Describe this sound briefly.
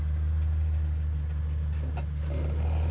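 Off-road vehicle engine running at a low, steady pitch.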